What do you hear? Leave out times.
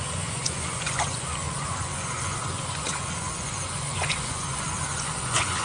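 Hands groping through shallow muddy water and mud, with scattered small splashes and squelches.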